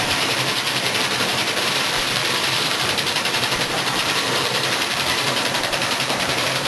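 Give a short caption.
Rotary monoblock filling machine for lubricant-oil jugs running: a loud, steady, even mechanical noise with a fine fast rattle in it.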